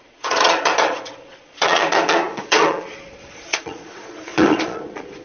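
Metal hood of a Blackstone griddle being handled on its hinges: bursts of metallic clatter and rattling, then one sharp clank about four and a half seconds in as the lid is shut.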